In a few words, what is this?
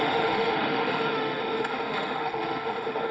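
helicopter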